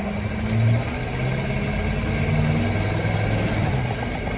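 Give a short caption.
Truck engine on the road.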